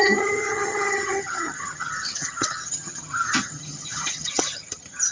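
An animal calls once in one long, slightly falling note lasting under two seconds, then a few sharp clicks follow over a faint, steady high tone.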